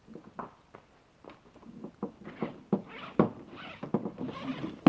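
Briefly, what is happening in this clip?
Cedar boards being handled: irregular knocks, scrapes and rustles in quick clusters.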